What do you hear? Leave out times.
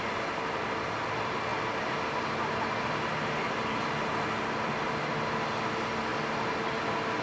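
Steady road traffic noise, engines running in slow traffic.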